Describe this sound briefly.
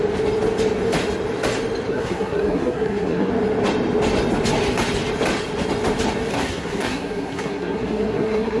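Passenger coaches and car-carrier wagons of a train rolling slowly past, their wheels clicking irregularly over rail joints, over a steady hum of rolling noise.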